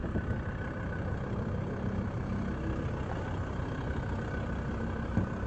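Ford Ranger pickup's engine running at low speed as the truck crawls over rough, grassy, rocky ground, heard from inside the cab, with a steady high whine above the rumble. One sharp knock near the end.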